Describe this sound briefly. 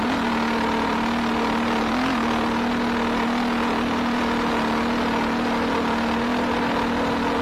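Loud vehicle engine running steadily under way on a dirt trail.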